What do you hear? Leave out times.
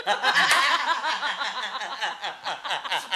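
Several people laughing together, two men and a woman, in quick overlapping bursts of laughter.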